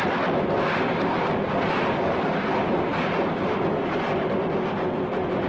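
A man imitating a moving train with his mouth and voice: a loud, steady rushing rumble with a droning tone running underneath, starting abruptly.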